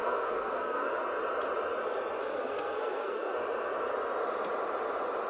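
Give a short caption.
CB radio hissing steady static through its speaker on an idle channel, with no one transmitting.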